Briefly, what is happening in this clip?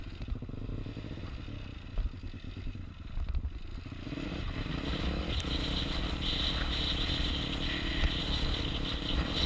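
Motorcycle engine running under way, with wind rushing over a helmet-mounted camera.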